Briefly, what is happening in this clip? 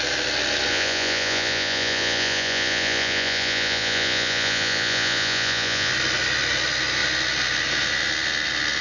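Piedmont PRD-60 excavator-mounted rock drill boring into rock, a loud, steady hissing, grinding noise as dust blows out of the hole.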